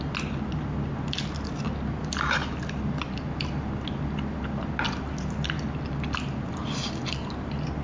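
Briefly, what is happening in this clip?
Close-up mukbang eating sounds: chewing and lip smacking on soft stewed beef oxtail and skin with rice, with many scattered sharp clicks and taps. A steady low hum sits underneath.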